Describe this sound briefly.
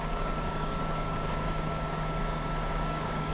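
Bell 47G4A helicopter's Lycoming six-cylinder piston engine and main rotor running steadily at operating rpm, heard from inside the cockpit as a constant drone.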